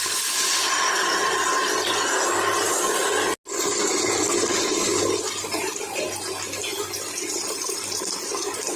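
Ginger-garlic paste sizzling in hot oil and ghee in a pressure cooker. It is loudest just after it goes in, then settles to a softer, steady frying hiss, broken off briefly about three and a half seconds in.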